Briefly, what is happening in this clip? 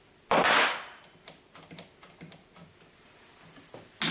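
One-hand bar clamps and a wooden batten being handled and set against a chipboard panel.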